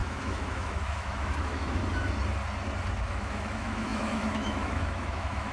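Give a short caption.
Off-road vehicle engines running low and steady at crawling pace.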